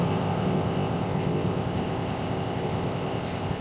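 Steady low hum with an even hiss, with no distinct event: continuous background room noise, like a running appliance or fan.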